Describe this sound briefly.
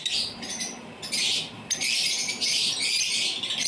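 Caged lovebirds chattering: a dense, continuous stream of rapid, shrill chirps and squeaks, with brief lulls.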